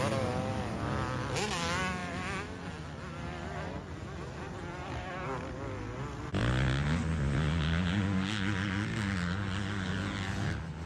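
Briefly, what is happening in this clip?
Motocross bike engines revving hard and easing off as the bikes race through corners, the pitch rising and falling over and over. The sound changes abruptly several times between passes.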